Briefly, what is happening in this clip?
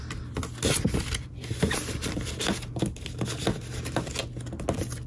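Paper banknotes being flicked through and counted by hand.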